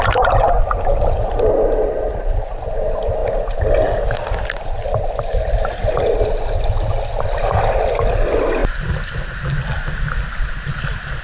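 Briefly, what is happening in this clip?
Mountain stream water rushing and splashing.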